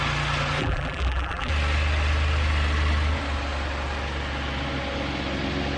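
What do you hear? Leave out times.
Car engine starting: a short crank.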